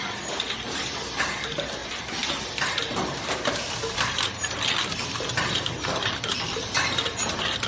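A JGF-C-502 automatic rotary tube-filling machine running, with a continuous dense clatter of metal clicks and clinks from its turntable and tube-feed mechanism. It is running at about fifty tubes a minute.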